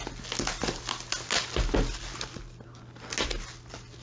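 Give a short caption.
Plastic shrink wrap being slit and torn off a sealed trading-card box, crinkling and crackling in irregular bursts as it is pulled away and crumpled in the hand.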